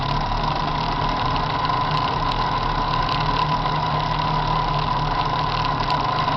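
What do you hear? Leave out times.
Zenoah two-stroke petrol engine of an RC jet boat, heard close up from an onboard camera.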